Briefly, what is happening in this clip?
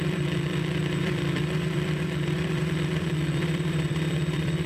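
Quadcopter's motors and propellers humming steadily and loudly, heard close up from the camera mounted on the craft.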